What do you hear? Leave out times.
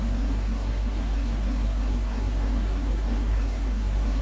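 Steady electrical hum with a fainter mid-pitched tone, a thin high whine and even hiss; nothing else happens.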